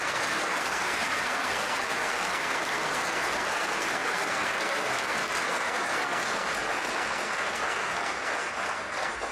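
A large congregation applauding, a dense steady clapping that starts to die away near the end.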